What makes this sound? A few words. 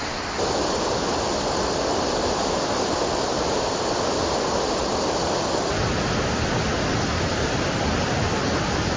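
waterfall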